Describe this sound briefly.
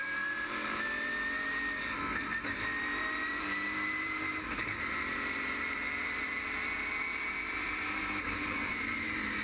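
LS6 V8 race engine of a stock car heard from inside its cockpit under hard running, its pitch rising and falling with throttle and speed.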